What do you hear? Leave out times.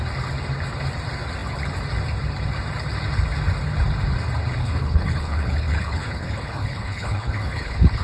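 Outdoor park ambience dominated by a steady low rumble.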